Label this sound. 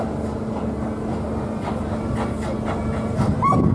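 dog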